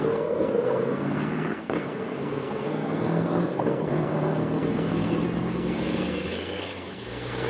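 Rally vehicles driving past on a wet road: engines running in a continuous hum over a wash of tyre and road noise, with a rising whine about two-thirds of the way through. Near the end a MAZ rally truck's engine passes.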